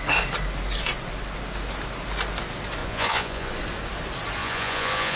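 A few light clicks and knocks of hands working inside a desktop PC case. About four seconds in, the computer powers on and its cooling fans spin up into a steady whoosh.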